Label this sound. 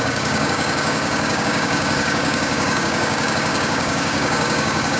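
lawn mower engine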